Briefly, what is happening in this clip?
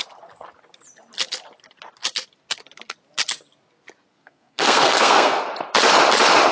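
A shot timer's start beep.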